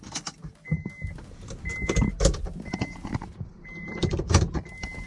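Honda S2000's power soft top motor running as the top is lowered, with two loud knocks from the folding top, the second near the end. A short high beep repeats about once a second.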